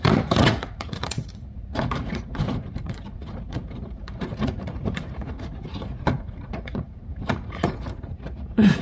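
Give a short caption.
Fingers tapping, scratching and pressing at a cardboard Advent calendar box while a small door is worked open: irregular clicks, taps and knocks.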